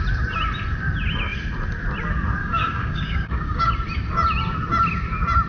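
Chorus of frogs calling: a steady high trill under many short, repeated chirps.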